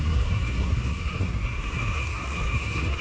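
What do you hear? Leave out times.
Onsra Black Carve belt-drive electric skateboard's drive whining under speed.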